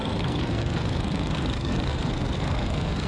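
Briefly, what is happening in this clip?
Onboard sound of a dirt racing kart's Predator 390 single-cylinder engine running hard around the track, with other karts' engines close by. A steady, loud engine drone that holds at about the same level throughout.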